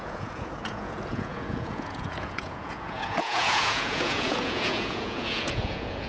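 Stunt scooter wheels rolling on a concrete skatepark ramp as the rider drops in, with a sharp clack nearly three and a half seconds in followed by a louder rush of wheel noise lasting about a second and a half.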